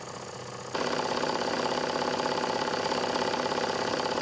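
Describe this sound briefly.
Vintage Bing toy horizontal steam engine running fast on compressed air instead of steam: a steady, rapid beat of exhaust and clattering motion.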